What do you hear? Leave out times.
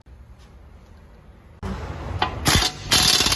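Impact wrench hammering in two long bursts.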